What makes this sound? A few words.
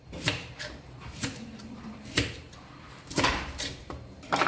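knife chopping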